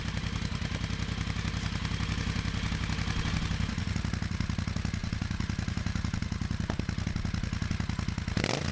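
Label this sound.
motorcycle engine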